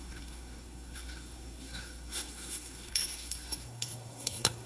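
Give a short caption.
Small metallic clicks, taps and scrapes as a grease brush works inside the metal nose cone of a Milwaukee M12 impact driver.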